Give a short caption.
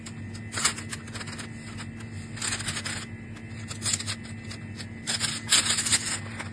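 A paper envelope being torn open by hand and the folded letter inside pulled out and unfolded.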